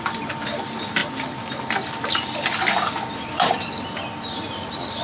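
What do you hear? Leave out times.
Workshop handling sounds of a rag wiping paint into an engraved wooden baseball bat: several sharp knocks as the bat and a plastic water bottle are handled and set down on a wooden workbench.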